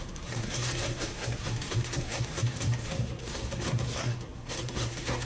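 Domestic sewing machine stitching a zip into a blouse: a rapid, even clatter of needle strokes over a steady hum, easing briefly just before the end.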